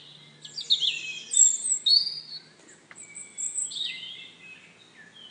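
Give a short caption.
Wild birds singing and chirping.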